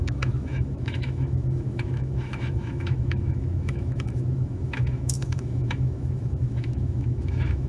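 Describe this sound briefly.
Scattered small clicks and taps as a small Phillips screwdriver and fingers work on a smartphone's opened back housing on a table, over a steady low hum.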